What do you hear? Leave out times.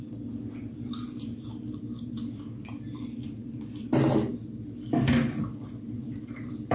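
Close-miked chewing and wet mouth sounds of someone eating barbecue-sauced baked chicken by hand.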